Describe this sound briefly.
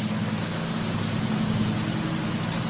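Honey bee swarm buzzing in a steady, unbroken drone, with an even hiss over it.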